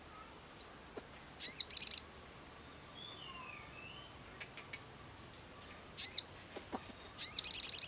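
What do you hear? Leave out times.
Male olive-backed sunbird (sogon) singing.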